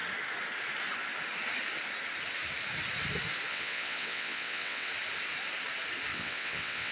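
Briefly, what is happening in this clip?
Heavy rain with rainwater pouring off a roof in a sheet onto the street, a steady rushing hiss.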